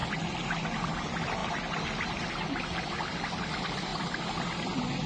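Food deep-frying in a large wok of hot oil: a steady sizzle with a dense run of small crackles and pops.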